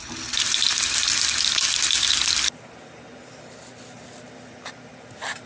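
Sous vide chicken breast searing in a hot pan: a loud, dense sizzle with many small pops, starting just after it is laid in and cutting off abruptly about two and a half seconds in. Then quiet, with two faint soft knocks near the end.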